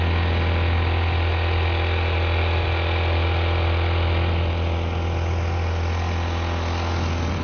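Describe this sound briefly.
Motor of a fishing kayak running at a steady speed, pushing the boat across calm water.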